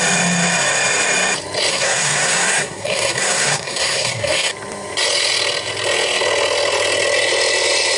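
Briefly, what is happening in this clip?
A few scattered light clicks and knocks.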